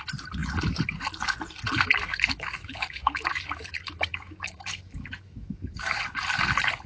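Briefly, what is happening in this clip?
Coolant pouring from a plastic jug into a plastic funnel at a radiator filler, splashing and trickling in uneven spurts.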